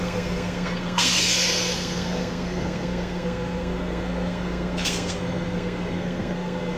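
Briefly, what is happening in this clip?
Steady low hum inside a moving M7 commuter railcar's restroom.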